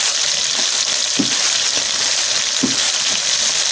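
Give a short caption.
Food pieces frying in hot oil in a steel wok, a steady sizzle, with a metal spatula stirring and clicking against the pan now and then.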